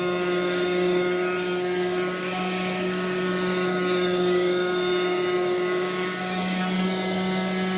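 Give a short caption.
CNC oscillating tangential knife cutter running as its vibrating blade cuts through thick foam sheet: a steady, loud machine hum with a strong low tone and a ladder of higher overtones, holding nearly even throughout.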